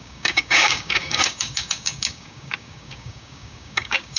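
Ratchet head of a small click-type torque wrench with an E12 socket clicking as it turns an S54 connecting-rod cap bolt, tightening it to the first 5 Nm stage. A short scrape about a second in, then a quick run of about six clicks, and a few more clicks near the end.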